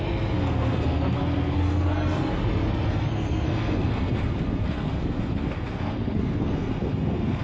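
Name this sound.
bus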